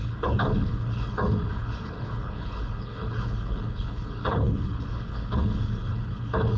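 Steady low rumble of city traffic, with about five short sharp taps scattered through it; the loudest comes a little before halfway.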